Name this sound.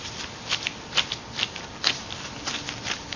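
plastic wrap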